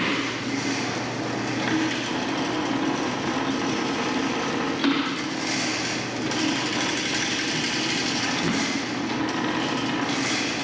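Loud, continuous mechanical noise of working machinery, with a steady low hum underneath.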